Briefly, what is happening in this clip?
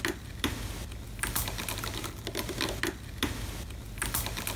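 Silver foil over slime crinkling and crackling as a stamp is pressed into it, over a steady low hum.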